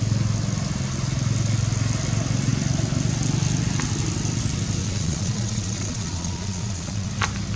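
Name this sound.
vehicle engine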